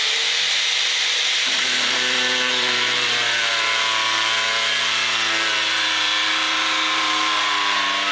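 Festool AGC 18 cordless angle grinder with a cutoff wheel cutting through threaded rod: a steady, loud, hissing grind, with the motor's pitched whine coming in about two seconds in and wavering slightly as the wheel bites.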